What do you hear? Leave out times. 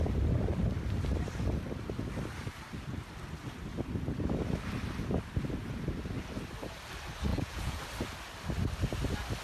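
Wind buffeting the microphone in gusts over the wash of water along the hull of a sailing schooner under way.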